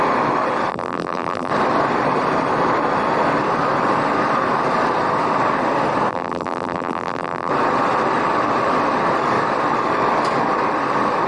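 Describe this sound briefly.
Propane torch flame burning with a steady roar, heating a steel fuselage tube so it can be bent.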